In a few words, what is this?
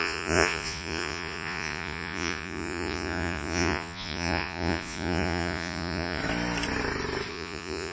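dirt bike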